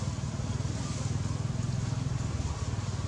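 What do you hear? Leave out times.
Thin plastic water bottle crackling and clicking as a macaque grips and tips it to drink.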